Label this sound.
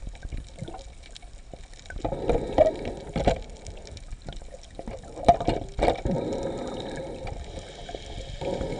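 water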